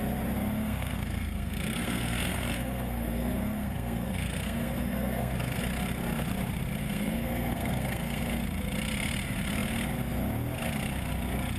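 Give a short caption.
ATV engine running on a trail ride, its pitch rising and falling with the throttle.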